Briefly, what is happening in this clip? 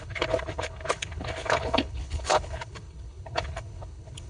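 Light clicks, taps and scrapes of plastic parts and wires being handled inside an opened UPS casing as its transformer and circuit board are shifted about.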